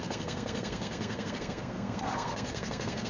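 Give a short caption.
A wad of toilet-paper tissue rubbing back and forth over pencil graphite on drawing paper to blend the shading, a steady soft scratchy rubbing.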